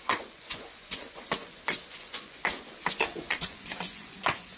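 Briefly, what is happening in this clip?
Wooden pestle pounding ingredients into a paste in a wooden mortar.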